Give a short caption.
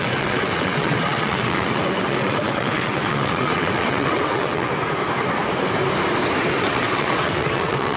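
Freight wagons loaded with shipping containers rolling past close by: a steady, loud noise of steel wheels on the rails with clickety-clack.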